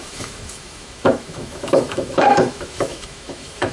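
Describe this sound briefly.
Irregular knocks and clinks of a metal oil pump housing with its toothed pulley being handled and set into a bench vise.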